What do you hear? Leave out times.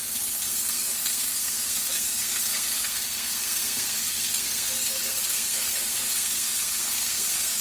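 Chicken strips deep-frying in hot oil in a pan, a steady dense sizzle.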